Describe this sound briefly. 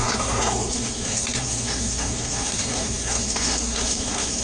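Cumin seeds sizzling in hot butter and oil in a steel frying pan, with scattered sharp crackles as the seeds splutter, while a spatula stirs them. The crackling shows the seeds are tempering and the fat is hot enough for the onions to go in.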